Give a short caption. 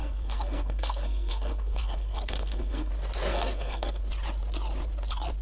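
Soft, powdery freezer frost being bitten and chewed, a dense, irregular run of small crunches. A steady low hum runs underneath.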